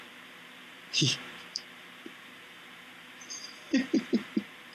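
Sleeping husky's tongue and mouth making wet lapping clicks, as if drinking water in its sleep: one smack about a second in, then a quick run of four near the end.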